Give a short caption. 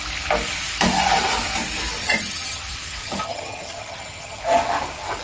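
Mathri dough pieces deep-frying in hot oil in a metal kadhai, a steady sizzle. Frequent sharp clicks and knocks of a utensil stirring against the pan run through it.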